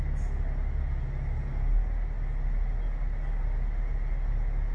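Hong Kong route 15 bus running, heard on board: a steady low engine drone with road noise. There is a brief louder bump about two seconds in.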